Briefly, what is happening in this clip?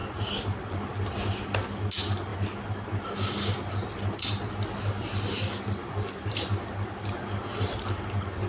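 Close-miked wet chewing and lip-smacking of a person eating rice and curry by hand, in irregular sharp smacks and clicks.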